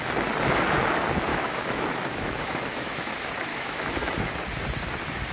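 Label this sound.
rain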